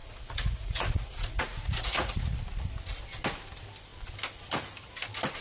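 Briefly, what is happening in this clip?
A blade chopping bamboo stalks.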